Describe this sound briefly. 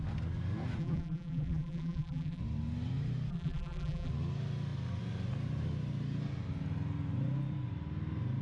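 Can-Am Maverick X3 side-by-side's engine revving up and down again and again as it crawls up a rocky hill climb.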